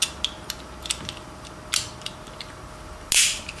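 Small plastic clicks and taps as a white plastic housing part is fitted onto a small toy gearbox, with one sharp loud snap near the end as the part clicks into place.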